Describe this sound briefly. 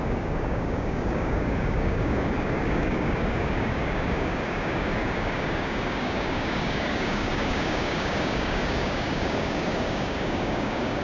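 Wind buffeting the microphone over surf washing on a sandy beach.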